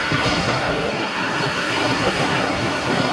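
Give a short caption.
Jet engines of a taxiing Boeing 767 running at low taxi power, a steady rushing sound.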